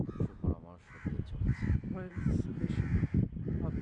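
Crows cawing repeatedly, a run of harsh calls starting about a second in, over a man talking.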